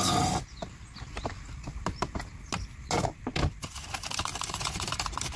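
Ratchet wrench and socket loosening a 10 mm bolt: a run of uneven metal clicks, with a few louder knocks in the middle and finer, quicker clicks near the end.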